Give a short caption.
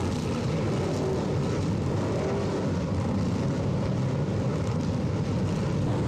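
A pack of figure-8 race cars running together at parade pace on the pre-race laps.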